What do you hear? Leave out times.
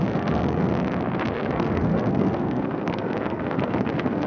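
Wind buffeting the microphone of a camera on a bicycle coasting fast down a paved hill: a loud, steady rushing noise.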